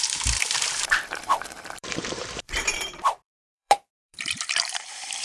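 Quick-cut kitchen sounds: food sizzling in a wok, with a low knock about half a second in, then, after a short gap, liquid being poured into a drinking glass near the end.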